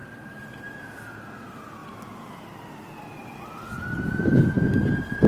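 Police car siren on a slow wail, its pitch gliding down and then rising again about three and a half seconds in. From about four seconds in, a loud rushing rumble builds up underneath it and jumps louder near the end.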